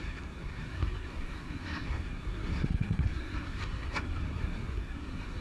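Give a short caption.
Wind rushing over the microphone during an engine-off paramotor glide, with no motor running.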